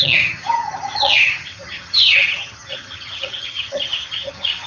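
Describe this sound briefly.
Wild birds calling.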